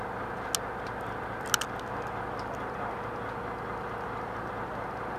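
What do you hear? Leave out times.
Fishing boat's engine running with a steady drone.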